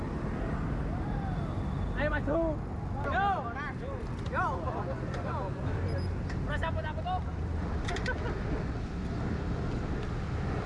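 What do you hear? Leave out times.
Steady wind noise on the microphone of a camera riding a bicycle, over city road traffic.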